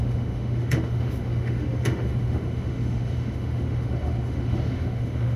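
Steady low hum of kitchen equipment, with two light clicks of a metal fork against a plastic container, about a half and one and a half seconds in.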